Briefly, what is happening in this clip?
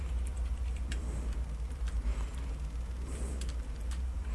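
Steady low electrical hum with a constant level, carrying the recording.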